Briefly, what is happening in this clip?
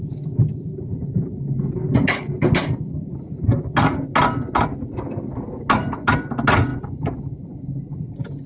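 Alpine coaster sled running down its tubular steel rails.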